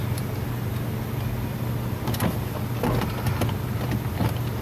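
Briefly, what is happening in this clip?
Scattered small clicks and taps of a hand screwdriver and screws against plastic trim as the screws are driven back into a car's center console.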